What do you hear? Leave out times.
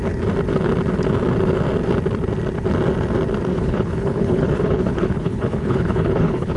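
Propane barbecue grill burners burning steadily: a constant rushing flame noise with a steady hum in it.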